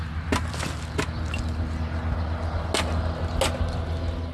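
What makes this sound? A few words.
wood chopping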